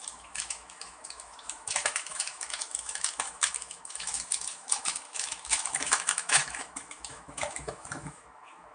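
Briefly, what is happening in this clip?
Hands crinkling plastic packaging bags and handling the cardboard box insert, in irregular bursts with short pauses.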